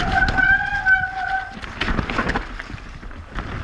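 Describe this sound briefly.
Mountain bike descending a wet dirt trail: tyre noise, frame and chain rattle, and wind on the microphone.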